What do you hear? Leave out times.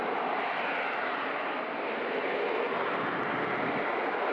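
Harrier jump jet's Rolls-Royce Pegasus turbofan running loud and steady in the hover, its jet noise swelling and fading slightly.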